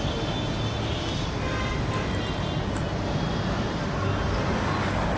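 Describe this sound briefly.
Street traffic noise with a steady low engine drone.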